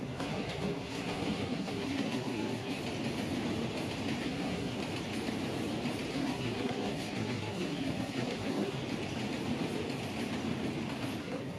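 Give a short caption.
An R142 subway train passing through an elevated station without stopping.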